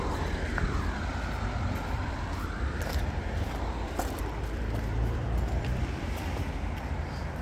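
Steady low rumble of street traffic, with a faint tone that dips and rises in pitch about half a second in.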